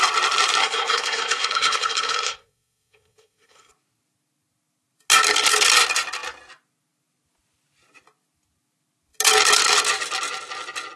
Plate Plastic Ceramic Dropped On Floor Pack
Breaking, Breaking-Glass, Broken, Ceramic, Cleaning, Clink, Clinking, Crack, Cracking, Crash, Cutlery, Ding, Dinner, Dong, Foley, Fork, Glass-Jar, Hit, Jar, Kitchen, Knock, Metal, Plastic, Plate, Shatter, Shattering, Table